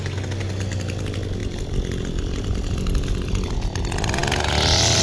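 Echo SRM 225 two-stroke string trimmer running low, then revving up about two thirds of the way in to a high whine as it starts cutting. A steady low engine drone from the idling push mower runs beneath it.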